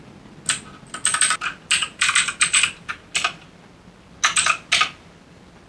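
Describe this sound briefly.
Typing on a backlit mechanical computer keyboard.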